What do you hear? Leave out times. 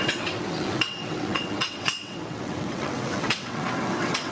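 Steel mould plates of a hand-screw gasket press clinking and knocking against each other and the bench as they are handled, over a steady background hum.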